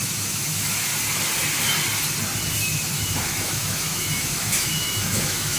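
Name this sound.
packing machine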